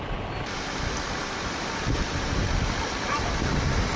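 Iveco coach bus running as it drives up and pulls in to the stop, against street traffic noise; its rumble grows a little louder as it comes close in the second half.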